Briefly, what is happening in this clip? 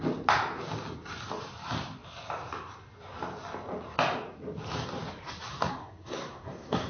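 Paper rustling and crinkling in irregular short strokes as a folded paper box is handled and its flaps are pressed and tucked in.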